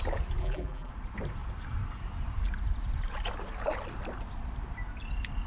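Canoe paddle strokes dipping and pulling through the water, with trickling and gurgling from the paddle and the moving hull, over a steady low rumble. A short high whistling call sounds near the end.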